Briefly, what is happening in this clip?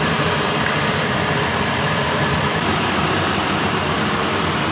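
Gas stove burner being lit.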